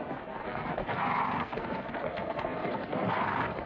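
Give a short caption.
Horses' hooves clattering, growing louder as riders approach.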